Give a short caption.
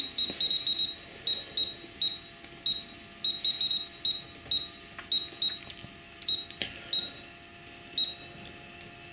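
Futaba T8FG radio transmitter beeping as its keys are pressed, one short high beep for each step while a throttle-curve value is stepped down.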